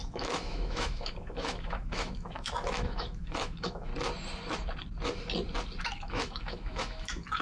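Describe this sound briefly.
Close-miked chewing of green grapes and raw carrot: a steady run of crisp crunches and bites.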